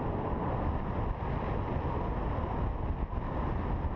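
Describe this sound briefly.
Steady rush of wind over a GoPro camera mounted on a hang glider, from the airflow of the glider in flight. It is an even noise with no breaks.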